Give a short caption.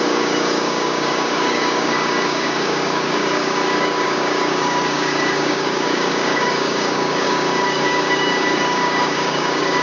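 Norwood portable band sawmill running steadily under load, its band blade cutting a board off a pine log as the saw head is pushed by hand along the track. A constant engine note with a few high steady tones over it.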